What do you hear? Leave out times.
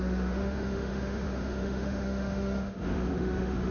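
Diesel engines of truck-mounted cranes running at raised revs while hoisting a precast concrete bridge girder.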